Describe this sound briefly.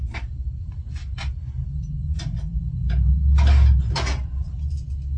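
Hand tools clicking and tapping on a rusted Delta Rockwell bandsaw while working at a stuck screw. Irregular sharp clicks run throughout.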